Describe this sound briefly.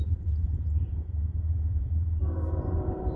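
Locomotive air horn sounding two long blasts.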